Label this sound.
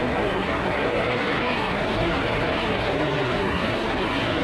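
jet airliner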